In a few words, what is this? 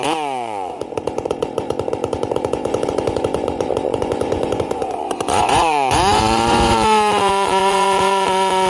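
chainsaw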